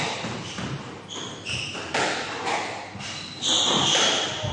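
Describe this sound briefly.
Squash rally.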